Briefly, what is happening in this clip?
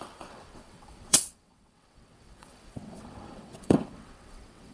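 Handling of a paintball marker on a coiled remote air line.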